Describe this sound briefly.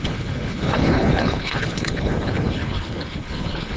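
Wind buffeting the microphone.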